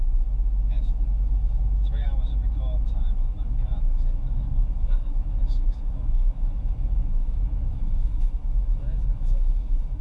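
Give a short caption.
Steady low rumble of a car's engine and tyres heard inside the cabin while driving along at a constant pace, with quiet voices coming and going over it.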